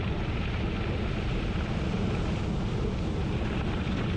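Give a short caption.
Steady wind rushing over the microphone of a camera on a gravel bike ride at speed.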